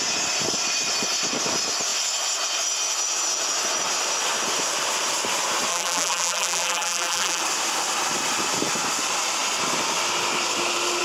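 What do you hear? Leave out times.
Boeing 757-200 freighter's twin jet engines running at taxi power.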